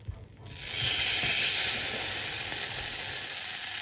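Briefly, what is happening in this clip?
Egg-and-toast sandwich sizzling in a hot non-stick pan.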